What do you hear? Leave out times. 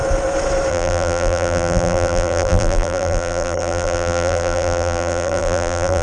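Modified electric scooter's brushless outrunner motor whining under VESC control, with a wind rumble on the microphone.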